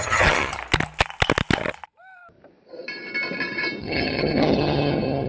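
A pressurized WD-40 aerosol can burst by a guillotine blade: a loud crash with a rapid clatter of sharp strikes lasting about two seconds. After a short break comes a long rushing hiss of escaping spray, duller and slowed down, swelling to its loudest about one and a half seconds in before easing off.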